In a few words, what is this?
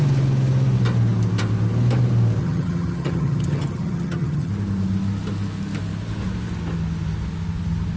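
car engine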